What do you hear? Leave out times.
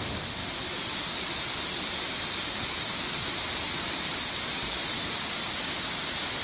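Maligne River whitewater rushing through rapids in a rock canyon, a steady noise of churning water.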